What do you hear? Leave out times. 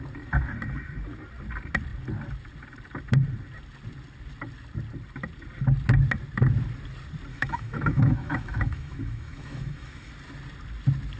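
Sailing yacht under way: water rushing along the hull and wind on the microphone, with scattered sharp knocks from the boat.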